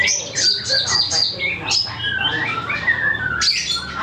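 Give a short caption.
Young white-rumped shama, about six weeks old, singing a long unbroken run of varied whistles, chattering notes and quick pitch glides.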